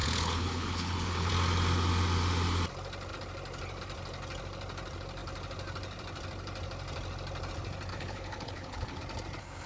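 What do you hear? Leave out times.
Diesel engines of a Massey Ferguson 7250 tractor hauling a loaded soil trolley and a JCB 3DX backhoe loader, running steadily under load.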